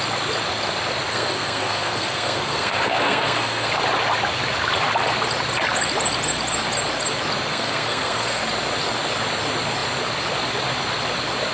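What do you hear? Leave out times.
Small forest stream flowing steadily.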